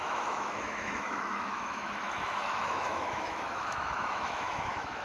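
Steady rushing noise of wind over the phone's microphone while riding an electric bicycle, with a gusty low rumble.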